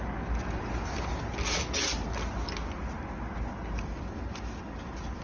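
Newspaper rustling and crinkling as a sheet is handled and pressed down by hand, with two sharp, louder crinkles about one and a half seconds in.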